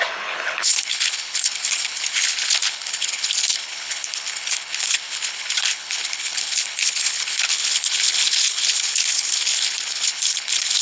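Foam and plastic packing wrap being pulled and cut off a new bicycle frame: crinkling with many sharp, irregular clicks and snaps.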